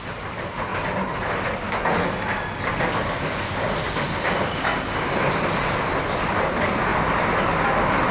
Soundscapes > Nature
013A 091105 0015 MAUR Rainy morning in Mauritius
Rainy morning atmosphere in Mauritius. This recording has been made at about 6:45AM, under the metallic roof of a shed,in the courtyard of a hotel located in Pointe-aux-Piments, Pamplemousse district, Mauritius. One can hear birds, including weavers and mynah-birds, vehicles passing by on the nearby road (mopeds, cars and trucks), as well as some voices and noise from the hotel staff while they’re making breakfast ready. Recorded in March 2025 with a Yamaha Pocketrak C24. Fade in/out applied in Audacity. Please note that this audio file has been kindly recorded by Dominique LUCE, who is a photographer.
birds, cars, courtyard, drops, mynah, rain